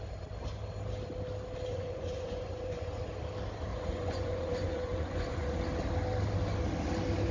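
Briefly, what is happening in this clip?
A VL80T electric locomotive and its freight train of gondola wagons and tank cars passing close by: a heavy, steady rumble of wagon wheels clicking over rail joints. Steady humming tones sound while the locomotive goes by in the first part.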